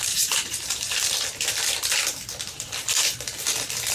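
Crinkling and rustling of a hockey card pack wrapper being handled, with a louder crackle about three seconds in.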